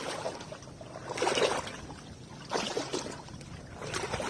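Water sloshing and swishing as a person wades waist-deep through a flooded field of floating plants, one surge with each stride, about four in all, evenly spaced.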